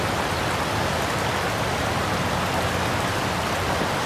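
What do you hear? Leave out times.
Steady, even outdoor background hiss, with no distinct events.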